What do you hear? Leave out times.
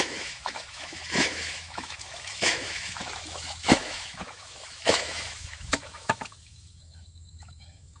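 Splashing in shallow, muddy water as a person wades and works a fishing net.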